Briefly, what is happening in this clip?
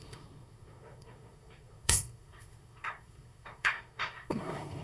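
Light clicks and taps of 3D-printed plastic parts being handled and fitted together.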